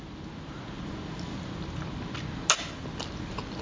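A mouthful of ramen noodles being chewed close to the microphone, with one sharp click a little under three seconds in.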